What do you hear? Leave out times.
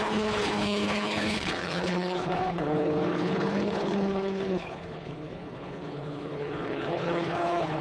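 TCR touring cars' turbocharged four-cylinder engines at racing speed as the pack passes one car after another.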